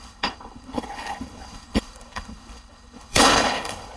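A single shotgun shot a little over three seconds in, loud and sudden with a short ringing tail, preceded by a few faint clicks of the gun being handled.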